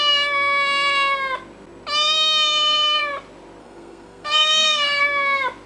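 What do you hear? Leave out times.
A series of cat meows.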